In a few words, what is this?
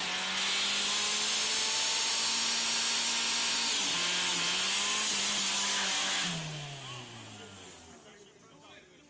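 car engine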